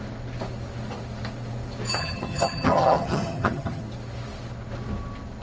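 Meitetsu Panorama Car standing at a station with a steady low hum. About one and a half seconds in comes a brief high whistle-like tone, and just after it a short, loud pitched signal blast, typical of a train's departure signals.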